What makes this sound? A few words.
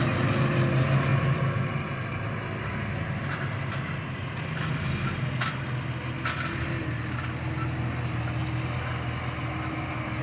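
diesel engine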